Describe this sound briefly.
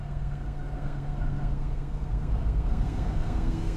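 Car engine and road rumble heard from inside the cabin as the car is driven at speed.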